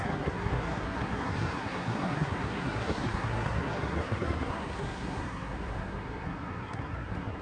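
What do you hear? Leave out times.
Wind buffeting the microphone over steady street traffic noise.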